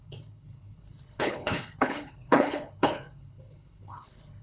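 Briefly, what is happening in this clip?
Aluminium kadai and a spatula knocking and scraping against each other and a ceramic plate as cooked chowmein noodles are tipped and scraped out of the pan.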